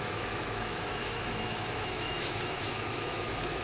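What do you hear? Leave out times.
A steady low mechanical hum with a faint hiss, and a few light clicks.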